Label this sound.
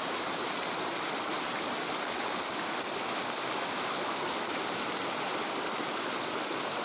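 waterfall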